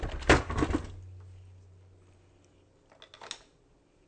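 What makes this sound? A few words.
handling noise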